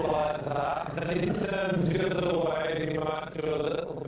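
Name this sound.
speech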